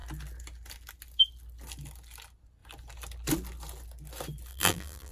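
Plastic wrapping on a skincare bottle crinkling and tearing as it is worked open by hand, with two louder rustles about three and a half and five seconds in.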